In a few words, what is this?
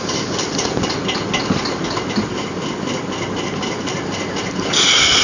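cricket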